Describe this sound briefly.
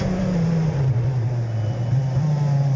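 TM K9C 125cc two-stroke shifter kart engine at racing speed, heard from the driver's seat. Its pitch climbs and falls again and again as it is run through the six-speed sequential gearbox.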